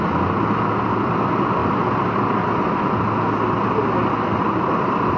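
Steady, loud mechanical hiss with a low hum, unchanging throughout.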